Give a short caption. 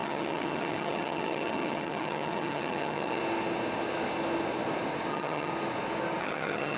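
Airliner jet engines heard across the airfield: a steady rush with a held whine as a Boeing 777 lands.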